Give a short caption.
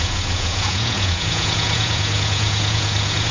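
1964 Chrysler Windsor's 361 wedge big-block V8 idling steadily with a valve cover off and the rocker arms exposed.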